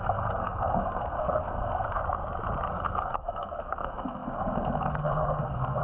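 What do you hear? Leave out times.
Sea water rushing and gurgling steadily against the hull of a moving boat, with a low hum that comes and goes.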